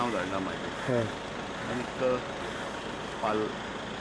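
A man speaking in short, broken phrases over a steady background hum of road traffic.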